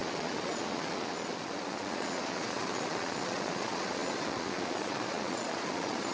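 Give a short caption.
Waterfall on the River Twiss rushing steadily.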